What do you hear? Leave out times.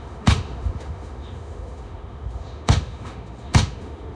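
A basketball being dribbled on concrete.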